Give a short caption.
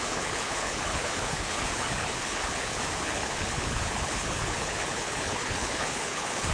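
Steady rushing of flowing river water, an even noise without any tones or breaks.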